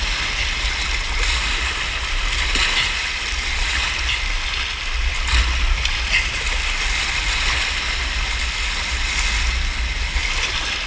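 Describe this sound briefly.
White water rushing and churning around a sea kayak's hull, with a few brief splashes along the way. Wind buffets the microphone, adding a steady low rumble.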